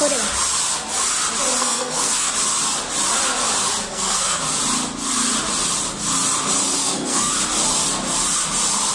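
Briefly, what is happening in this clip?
Hand sanding of the bare slate bed of a snooker table.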